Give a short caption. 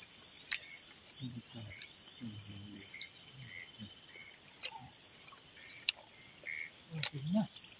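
Night insect chorus, crickets trilling steadily: a high, rapidly pulsing trill with a higher even hum above it, dotted with faint scattered clicks.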